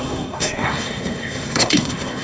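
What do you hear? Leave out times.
Hands wrapping silicone tape around a metal coolant pipe, with crinkling and rustling and scattered small metallic clicks and clinks.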